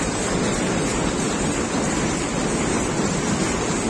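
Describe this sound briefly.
Rapier weaving loom running at speed while weaving: a loud, steady mechanical din without pauses.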